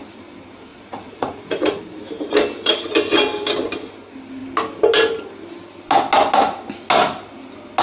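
Wooden spatula scraping and knocking against a non-stick kadhai while stirring thickened milk for kalakand off the flame, letting it cool a little before ghee is mixed in. Irregular clatter, with a run of sharper knocks in the second half.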